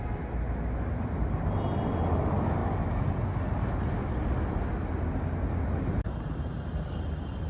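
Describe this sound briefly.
Road traffic on a multi-lane expressway: a steady noise of cars driving past.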